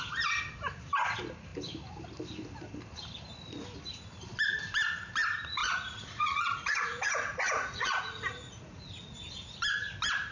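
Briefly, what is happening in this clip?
Dog barking and yipping in short, high-pitched bursts, in three runs.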